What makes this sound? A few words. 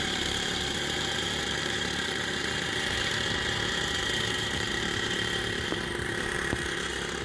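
paramotor engine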